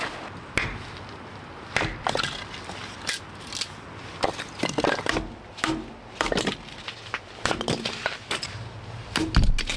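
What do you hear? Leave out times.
Firewood being split into kindling on a wooden chopping block: an irregular run of sharp wooden knocks and cracks.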